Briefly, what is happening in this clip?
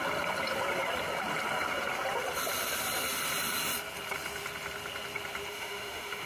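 Scuba diver breathing through a regulator, heard underwater through the camera housing.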